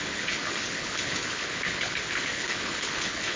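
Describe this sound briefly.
Gram-flour and potato pakoras deep-frying in hot oil in a frying pan: a steady sizzle with many small crackling pops.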